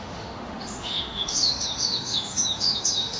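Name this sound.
bird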